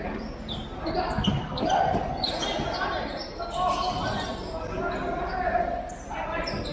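Futsal game on an indoor court: players' shouts and calls echoing through a large hall, with the sharp thud of the ball being kicked now and then.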